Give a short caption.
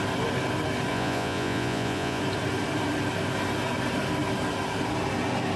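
Vacuum motor drawing air through a vacuum-forming table: a steady rushing noise with a motor hum.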